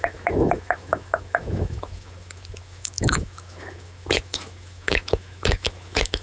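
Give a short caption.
Rapid 'tuc tuc' ASMR mouth sounds.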